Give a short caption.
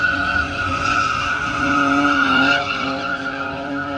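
A car doing donuts: tyres squealing without a break while the engine revs, its pitch rising and falling over and over as the throttle is worked.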